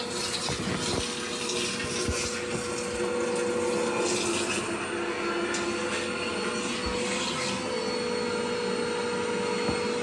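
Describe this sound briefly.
Upright vacuum cleaner running on a rug: a steady motor whine whose pitch shifts slightly as it is worked back and forth.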